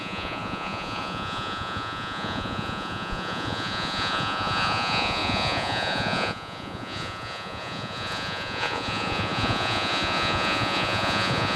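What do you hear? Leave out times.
Radio-controlled model helicopter flying overhead: a steady mechanical whine from its motor and rotors, several tones together, rising and falling in pitch as it passes back and forth.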